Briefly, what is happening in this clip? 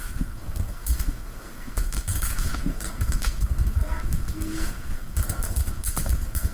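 Typing on a computer keyboard.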